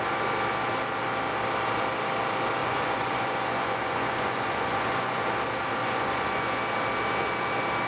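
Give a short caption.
Old-style sawmill's large circular head saw and its belt drive running steadily with no cut under way, a constant hum with a steady high whine.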